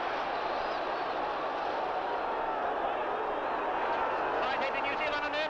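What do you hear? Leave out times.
Large stadium crowd at a rugby test match cheering and shouting, a continuous roar of many voices, heard through an old radio-broadcast recording.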